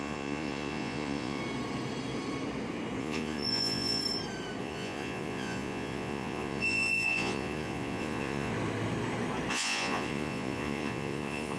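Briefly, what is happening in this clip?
DD200 diesel-electric locomotive running steadily at low revs as it eases up to a container wagon.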